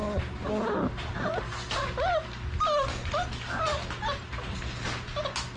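Basset hound puppies whimpering: a string of short, high, arching whines and squeaks, coming every half second or so.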